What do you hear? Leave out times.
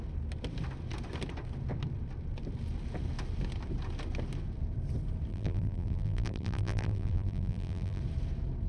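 Steady rain heard during a drive, with a dense low rumble from the moving vehicle and many sharp ticks of drops striking.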